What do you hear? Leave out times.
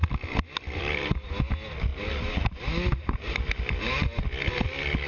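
Motocross bike engine revving up and down as it races over a rough track. It is heard through a loosely attached helmet camera that rattles and knocks constantly, half burying the engine.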